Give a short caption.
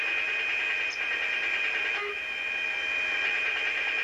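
Steady hiss with a constant high-pitched whine on an AH-64 Apache's cockpit intercom audio track.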